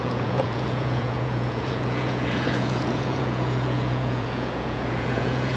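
A steady low drone, as of a distant engine, over an even rushing outdoor noise.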